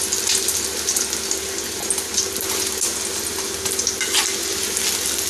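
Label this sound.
frying food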